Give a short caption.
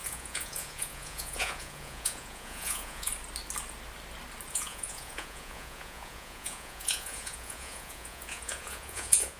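Close-miked wet chewing and lip-smacking of boneless chicken feet in a thick chili sauce, with many short sharp clicks and sticky mouth sounds, and chopsticks tapping the tray.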